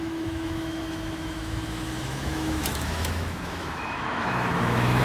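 A road vehicle drives past close by, its engine and tyre noise swelling to the loudest point near the end. Underneath, a steady tone cuts off about halfway through.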